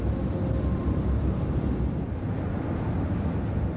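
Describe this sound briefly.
Road traffic with heavy trucks running: a steady low rumble with no single distinct pass-by standing out.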